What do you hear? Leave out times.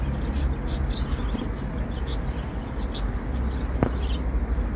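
Many honeybees buzzing as they fly in and out at a hive entrance: a dense, steady hum with short high chirps scattered throughout.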